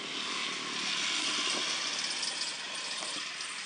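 Steady outdoor background noise: a dense, even buzzing hiss, strongest in the upper range, with a few faint ticks.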